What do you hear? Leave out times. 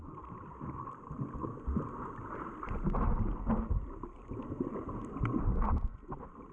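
Muffled underwater water noise from a camera held beneath the surface while snorkeling: sloshing and rumbling water movement that swells and fades irregularly.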